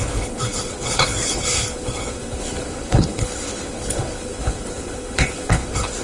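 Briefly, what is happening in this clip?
Hands kneading and turning a ball of floured bread dough in a ceramic bowl: soft rubbing.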